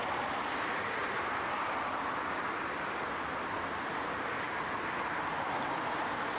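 Steady rushing traffic noise with no single event standing out.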